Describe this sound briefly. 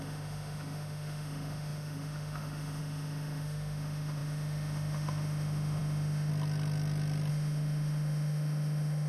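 De'Longhi BCO260 espresso machine's pump humming steadily while espresso pours into the cup. The hum grows slightly louder as the shot runs.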